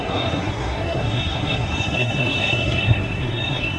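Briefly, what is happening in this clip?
Aircraft engine noise.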